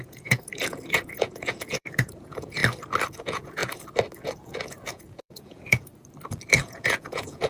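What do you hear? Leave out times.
Close-up wet mouth sounds of eating a thick creamy paste: sticky lip smacks, squelching bites and chewing, with many small wet clicks.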